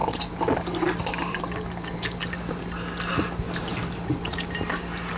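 Close-miked eating sounds: wet chewing and lip smacks with many small clicks, as fingers pick at fried tilapia, over a steady low hum.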